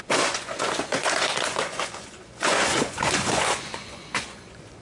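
Yellow paper mailer envelope being torn open by hand: two spells of ripping and crinkling paper, the first about two seconds long and the second about a second, then a single short tap near the end.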